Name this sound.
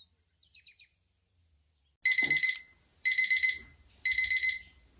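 alarm clock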